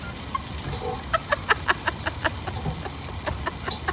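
Women's breathless, near-silent laughter: a run of short, sharp breathy pulses, about five a second, starting about a second in.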